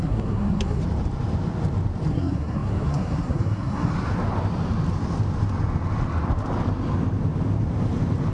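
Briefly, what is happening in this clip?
Road and engine noise heard inside the cabin of a moving Mercedes-Benz car: a steady low rumble.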